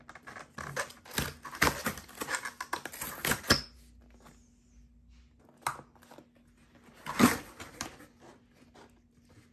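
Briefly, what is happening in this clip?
Cardboard shipping box being opened by hand: tearing, scraping and rustling of cardboard, broken by a string of sharp taps and knocks.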